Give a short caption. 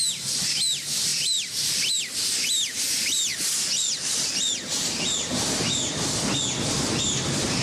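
Steam locomotive No. 620 working hard as it approaches and passes.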